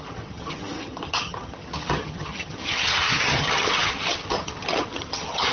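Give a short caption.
Protective sheet on a diamond-painting canvas being handled and peeled back: faint crinkling and small crackles.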